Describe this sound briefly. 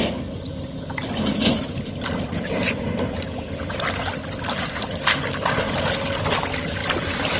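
Boat engine running steadily, under splashing and dripping of water as a wet fishing net is handled and gathered.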